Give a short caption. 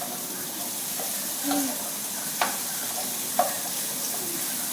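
Food sizzling in a frying pan on a gas stove while it is stirred with a wooden utensil, with scattered light taps and scrapes against the pan.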